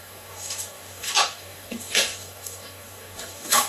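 Double-sided tape and paper being handled and pressed down on a table: a few short, soft crackles and taps, about one and a half seconds in, twice just after two seconds, and again near the end.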